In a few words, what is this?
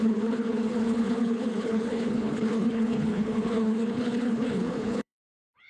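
cat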